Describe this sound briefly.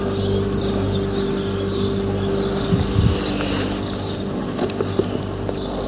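Outdoor garden ambience: small birds chirping over and over against a steady low hum.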